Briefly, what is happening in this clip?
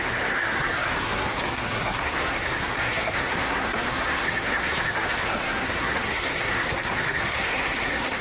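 Frogs calling in steady rain.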